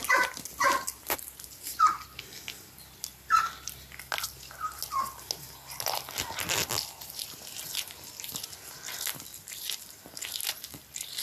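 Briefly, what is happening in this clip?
A cat chewing and crunching a small whole raw fish: faint, irregular crunches and clicks from its teeth.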